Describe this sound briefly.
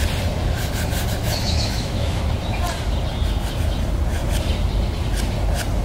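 Dry pastel scratching and rubbing across sketchbook paper in short bursts of strokes, with a bird chirping faintly a few times.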